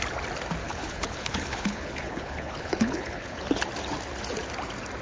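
Shallow creek water running and trickling steadily, with scattered small clicks.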